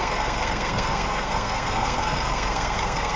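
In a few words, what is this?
bus engine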